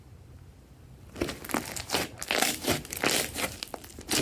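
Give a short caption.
Thick purple slime mixed with small beads, squeezed and stretched by hand, gives irregular sticky crackles and pops.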